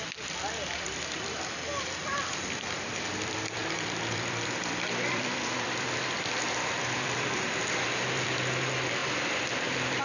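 Heavy rain falling on flooded pavement and puddles: a steady, even hiss of drops splashing on water. A low steady hum sits underneath from about three seconds in.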